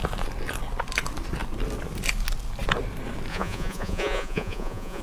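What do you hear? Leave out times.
Close-up eating sounds: wet chewing and lip smacks on a soft matcha cream roll cake, mixed with many short clicks and crackles from the thin plastic tub being handled and a metal fork scraping inside it.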